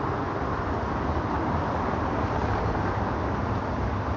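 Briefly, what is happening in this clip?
City street ambience.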